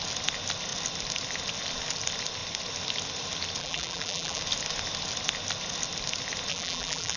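Bacon frying on a hot steel camp griddle: a steady sizzle with frequent small pops and crackles of spattering fat.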